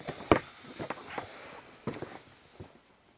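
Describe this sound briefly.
Irregular knocks, rustles and crackles of hands working at an inflatable PVC boat's tube.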